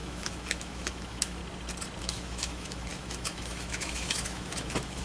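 Thick paper being folded and handled by fingers: faint, irregular crinkles and ticks as scored tabs are creased and tucked in.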